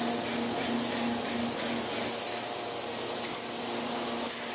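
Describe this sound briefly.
Industrial machinery running: a steady loud hiss with a hum underneath, and a few sharp knocks.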